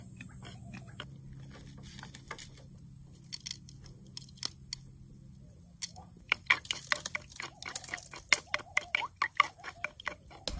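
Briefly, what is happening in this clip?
Wooden spoon stirring a thin, watery mixture in a bowl, the liquid sloshing in a couple of swishes.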